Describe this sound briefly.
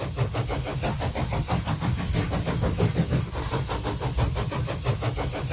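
Train locomotive engine running steadily with a fast, even throb and a hiss.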